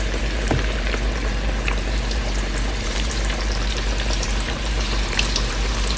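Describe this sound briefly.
Marinated, cornflour-coated chicken pieces deep-frying in hot oil in a wok.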